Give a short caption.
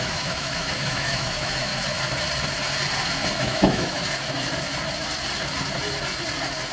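Band sawmill running and sawing through a palm log: a steady, high hiss from the blade.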